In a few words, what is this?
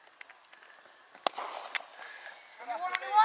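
cricket bat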